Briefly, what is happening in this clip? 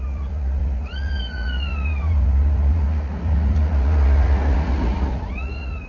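A cat meowing over and over.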